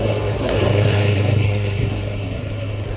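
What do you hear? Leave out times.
Road traffic heard from a GoPro on a cyclist's helmet: a steady rush of road and wind noise.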